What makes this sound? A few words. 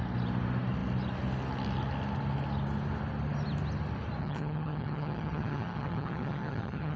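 engine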